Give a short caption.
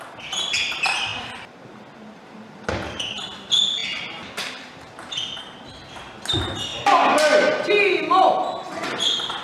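Table tennis rallies: the ball clicks sharply off the rubber-faced paddles and the table in quick back-and-forth exchanges.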